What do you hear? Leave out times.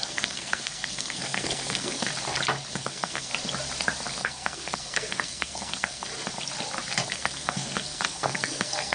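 Banana malpua batter pancakes deep-frying in hot oil in a kadhai: a steady sizzle, thick with small crackling pops.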